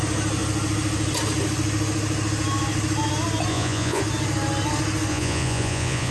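A vehicle engine idling steadily with a fine even pulse, and two sharp clicks, one about a second in and one about three and a half seconds in.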